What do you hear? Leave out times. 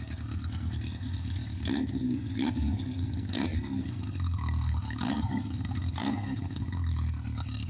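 Yamaha XJR1200 air-cooled inline-four idling through a homemade twin exhaust with baffle inserts and glass-wool packing.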